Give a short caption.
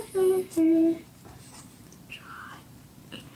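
Paper baking liner crinkling and tearing as it is peeled off a small bread roll, in a few crackly bursts.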